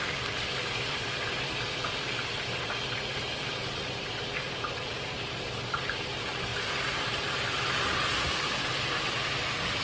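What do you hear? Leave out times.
Kingfish steaks shallow-frying in hot oil in a frying pan.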